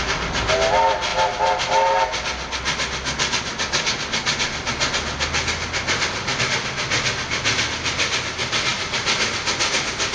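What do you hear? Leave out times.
Steam locomotives of a triple-headed train climbing.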